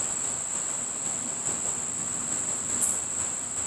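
A Beeman RS2 break-barrel spring-piston air rifle fires a .22 pellet once, a single sharp crack about three and a half seconds in. Under it runs a steady high-pitched drone of insects.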